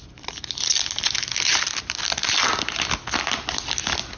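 Baseball card pack's crimped wrapper being torn open and peeled back by hand: a run of crinkling, crackling tears that begins about half a second in, is loudest in the middle and dies away near the end.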